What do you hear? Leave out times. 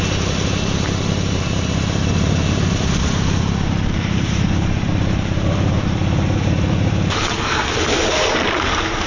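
An engine idling steadily, a low even hum.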